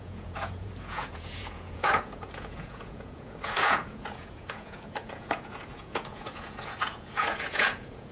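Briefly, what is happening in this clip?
Rummaging among ammunition boxes and cartridges on a reloading bench: scattered clicks, knocks and light clatters as things are picked up and set down.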